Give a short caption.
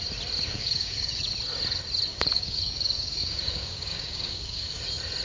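Insects trilling in a steady, fast-pulsing chorus.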